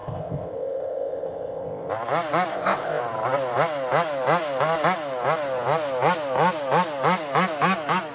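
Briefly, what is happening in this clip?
The 35cc two-stroke gas engine of a 1/5-scale MCD XS5 Max RC car revving up and down as the car drives about, its pitch rising and falling.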